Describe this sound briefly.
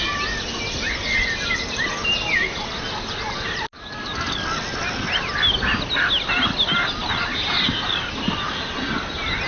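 Many songbirds singing at once, a dense mix of short chirps, whistles and trills.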